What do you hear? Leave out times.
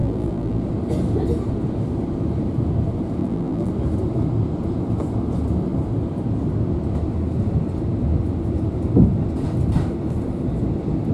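Passenger train carriage running at speed, heard from inside: a steady rumble of wheels and running gear.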